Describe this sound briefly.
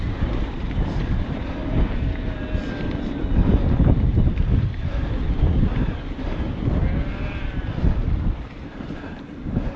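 Wind buffeting the camera microphone over the rumble and rattle of an electric mountain bike riding a rough, stony track.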